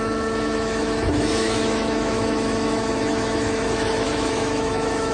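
Hydraulic power unit of a scrap metal baler, an electric motor driving the hydraulic pump, running with a steady hum. There is a brief knock about a second in.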